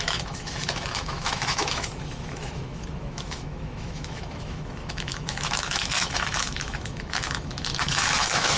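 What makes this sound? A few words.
foil wrapper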